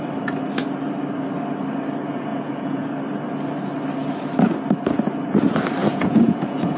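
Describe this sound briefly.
Handling noise.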